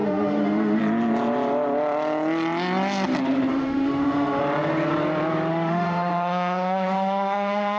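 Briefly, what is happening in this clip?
Engines of GT and touring race cars at racing revs, more than one heard at once. The pitch climbs and drops again and again as the cars accelerate, change gear and brake.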